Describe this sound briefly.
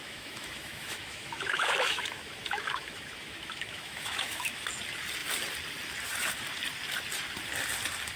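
Water splashing and sloshing on and off.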